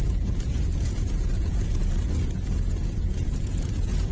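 Toyota Innova Reborn cabin noise while driving on a rough road: a steady low rumble of engine and road noise.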